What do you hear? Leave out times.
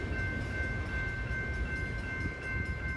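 Freight train's cars rolling away on the rails: a steady low rumble, with a steady high-pitched tone held over it.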